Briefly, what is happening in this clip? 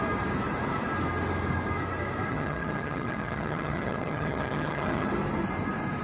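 Roadside traffic noise with a steady high-pitched whine held throughout.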